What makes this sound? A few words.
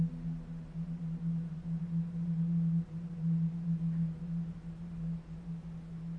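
music drone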